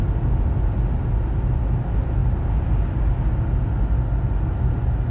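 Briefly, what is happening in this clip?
Steady deep rumble of tyre and road noise inside a car's cabin at highway speed.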